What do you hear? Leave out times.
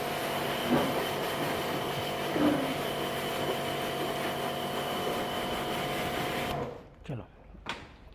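Electric pressure washer running, a steady motor-and-pump hum under the hiss of the water jet spraying onto hands and a small part.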